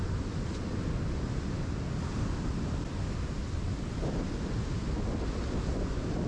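Wind rumbling on the microphone over the steady wash of surf breaking on the beach.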